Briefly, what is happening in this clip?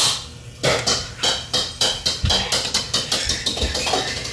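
Scattered sharp knocks and taps, about half a dozen.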